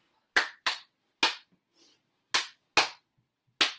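Six sharp, loud smacks of hands striking skin, in irregular pairs and singles over about three seconds.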